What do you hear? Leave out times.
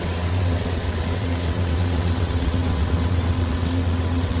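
Norfolk Southern GE Dash 9 diesel-electric locomotive passing close by, its engine running with a loud, steady low drone and a faint thin high whine above it.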